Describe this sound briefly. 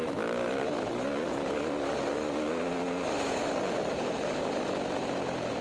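KTM 450 XC-F single-cylinder four-stroke dirt bike engine, heard from the bike itself as it is ridden round a dirt track. It revs up and down through the gears.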